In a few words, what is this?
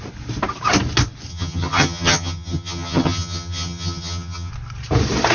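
knife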